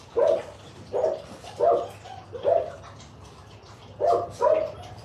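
A dog barking: six short barks, four in an uneven run, then a pause of over a second, then two more in quick succession.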